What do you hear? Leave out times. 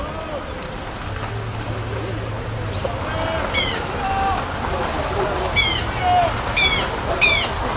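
Distant shouting voices across an outdoor rugby pitch.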